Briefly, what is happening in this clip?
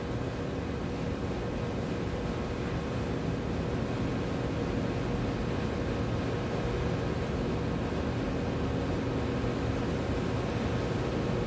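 A steady low hum with a few faint steady tones in it, growing slightly louder; no separate clicks or knocks of the nuts being turned.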